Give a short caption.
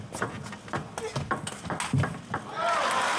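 A table tennis rally.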